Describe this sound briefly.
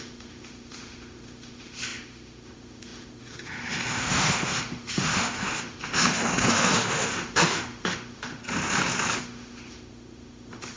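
Hand work on a bicycle during assembly: scattered clicks and knocks of tools and parts being handled.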